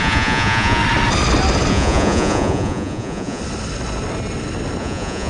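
Wind rumbling on the microphone of a riding electric skateboard, with a steady whine from the board's electric motors that stops about a second in.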